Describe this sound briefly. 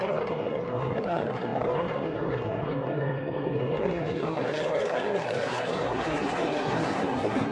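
An F-22 Raptor's twin Pratt & Whitney F119 turbofans in a low flying pass.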